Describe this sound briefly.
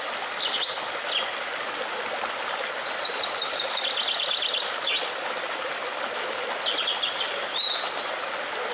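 Small songbirds singing, with repeated rapid trills and short chirps, over a steady hiss of water.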